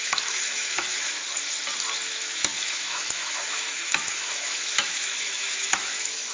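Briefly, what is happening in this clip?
Carrot sticks sizzling in sauce in a hot non-stick frying pan, a steady hiss, while a wooden spatula stirs them and scrapes and taps against the pan with irregular clicks.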